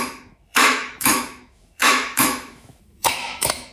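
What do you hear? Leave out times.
Brand-new starter motor on a 1994 MerCruiser 350 Magnum 5.7 L V8 clicking without turning the engine over.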